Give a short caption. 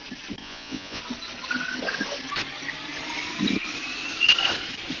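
Mostly quiet room with a few faint soft thuds of sneakers landing on the floor during alternating scissor lunges.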